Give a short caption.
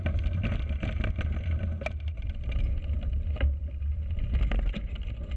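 Wind buffeting a handlebar-mounted GoPro's microphone as a mountain bike rolls over a frozen, leaf-strewn forest trail, with the noise of its 29x2.1 Schwalbe Smart Sam tyres and scattered knocks from the bike.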